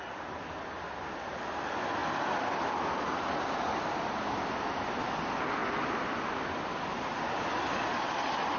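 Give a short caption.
Road traffic passing on a city street: a continuous noise of tyres and engines that swells and fades several times as vehicles go by, with a deeper engine rumble now and then.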